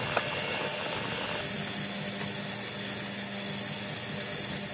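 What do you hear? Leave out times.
Benchtop hollow-chisel mortiser running, its square chisel and auger cutting into a pine board, with a couple of knocks.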